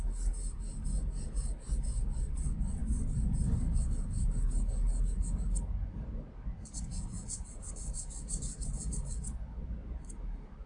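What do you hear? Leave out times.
Charcoal pencil scratching on layout paper in quick back-and-forth shading strokes, in several spells with short pauses between them.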